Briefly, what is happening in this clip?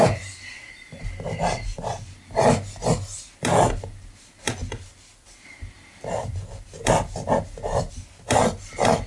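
Pencil sketching on watercolour paper: an irregular run of short scratching strokes.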